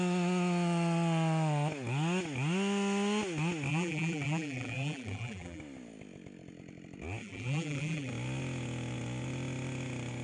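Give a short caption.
Husqvarna 572 XP two-stroke chainsaw with a modified muffler cutting through a eucalyptus log at full throttle. It makes several long cuts.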